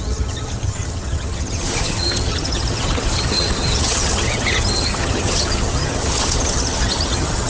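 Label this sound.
meadow ambience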